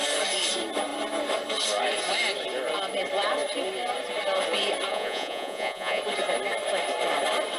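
A Sangean PR-D6 portable radio playing an AM station through its small speaker. Indistinct talk comes through thin and bassless, mixed with static hiss and faint steady interference whistles, as from a distant station received at night.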